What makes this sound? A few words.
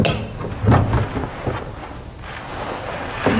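human voice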